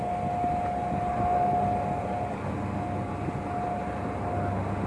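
Distant jet airliner climbing away after takeoff: a steady low rumble with a thin, steady whine over it.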